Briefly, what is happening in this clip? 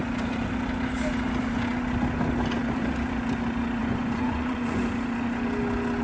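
Split-body garbage truck's diesel engine running with a steady hum as the truck pulls up, with scattered sharp knocks and clanks.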